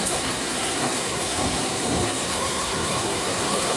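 Steady mechanical running noise heard from inside a Tokyu Setagaya Line 300-series tram car.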